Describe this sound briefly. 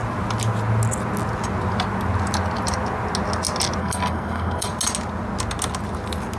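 Hands working on a bicycle's handlebar and stem: scattered small clicks and taps at irregular intervals as the parts and cables are handled.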